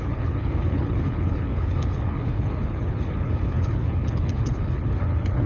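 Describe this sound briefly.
Road and engine noise inside a car cruising at highway speed.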